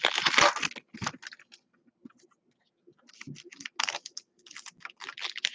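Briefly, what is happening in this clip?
Baseball trading cards being flipped and slid one over another in the hands.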